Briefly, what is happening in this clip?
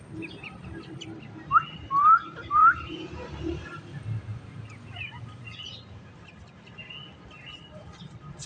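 Rose-ringed parakeets (Indian ringnecks) giving short rising whistles in runs of two or three.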